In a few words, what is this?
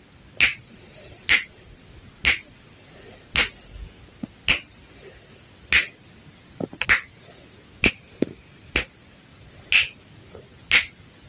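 finger snap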